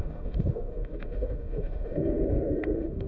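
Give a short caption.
Muffled underwater noise from a submerged camera.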